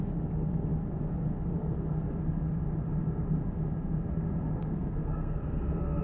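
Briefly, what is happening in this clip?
Interior running noise of an electric S-Bahn commuter train: a steady low rumble with the traction motors' whine.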